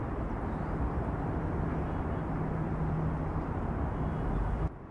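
Steady low rumble of a moving vehicle with a faint steady hum, cutting off suddenly near the end.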